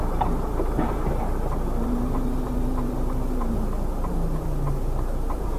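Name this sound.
car crash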